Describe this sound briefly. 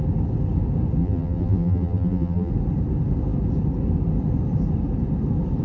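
Cabin noise of an Airbus A321-200 airliner landing: a steady rumble.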